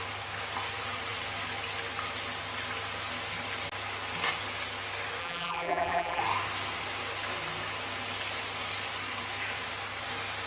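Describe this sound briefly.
Handheld pet-grooming shower head with a brush attachment spraying water onto a tiled floor: a steady hiss of running water over a low steady hum.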